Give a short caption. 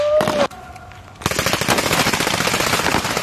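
Rapid gunfire from several military rifles firing together on a range, shots tightly overlapping.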